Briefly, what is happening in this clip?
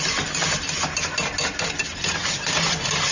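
Wire whisk beating a thick sauce in a saucepan, its wires clicking and scraping against the pan in quick, irregular strokes.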